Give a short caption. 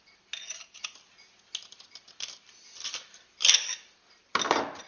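Brass clock parts, a mainspring barrel and small bush blanks, clinking and knocking irregularly as they are handled and set down on a workbench.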